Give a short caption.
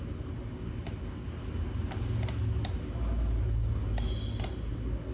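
Scattered clicks at a computer, about eight at uneven spacing, over a low steady hum.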